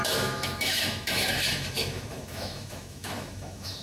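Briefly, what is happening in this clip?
A metal spoon scraping and knocking around inside a steel wok.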